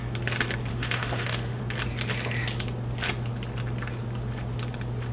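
Plastic zip-top bag crinkling and crackling in irregular bursts as hands press down on it to squeeze the air out, over a steady low hum.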